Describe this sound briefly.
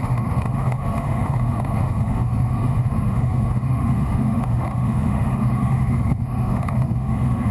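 Loud, steady wind rumble buffeting a bicycle-mounted action camera's microphone while riding in a bunch of road racers.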